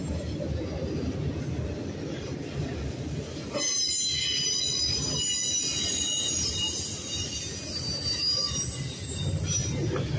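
Double-stack intermodal freight cars rolling past at speed with a steady low rumble. About three and a half seconds in, a loud, high-pitched squeal of steel wheels on rail starts and rings on over the rumble.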